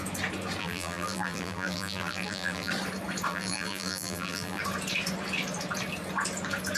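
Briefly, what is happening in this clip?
Kittens eating from bowls: a rapid, continuous run of small wet licking and chewing clicks, over a steady low hum.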